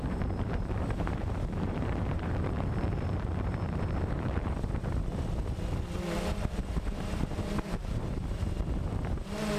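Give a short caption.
DJI Phantom quadcopter's motors and propellers whirring steadily, heard from the camera mounted on it, with wind buffeting the microphone.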